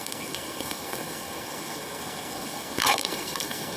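Close handling noise: a sharp knock with a quick burst of clicks and rustling about three seconds in, as a hand reaches for an eel hanging on the fishing line; otherwise a faint, quiet outdoor background.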